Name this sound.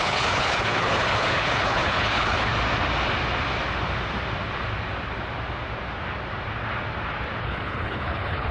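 jet aircraft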